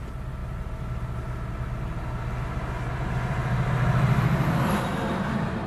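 Steady road and engine noise of a car at highway speed. An oncoming tractor-trailer passes close by: its rush swells to a peak about four seconds in and then fades.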